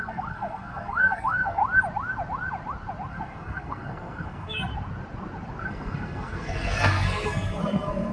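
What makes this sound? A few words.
siren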